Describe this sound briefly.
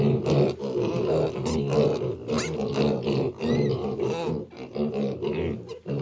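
A group of six-week-old piglets grunting, many short calls overlapping with hardly a break, a few of them higher and sharper.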